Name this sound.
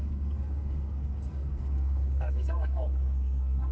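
car interior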